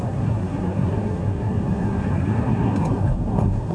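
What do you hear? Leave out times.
Road and engine noise heard inside a moving car's cabin: a steady low rumble with a faint whine that slowly rises and falls, and scattered small clicks and rattles.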